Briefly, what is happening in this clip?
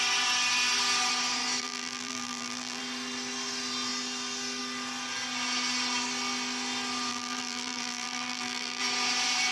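4-axis CNC stone router spindles carving stone under water coolant spray. The spindles run with a steady whine while the cutters grind the stone with a harsh, gritty noise.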